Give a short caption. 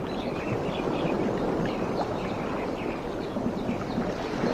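Ocean waves washing on a beach, a steady rushing wash, with many short high chirps above it.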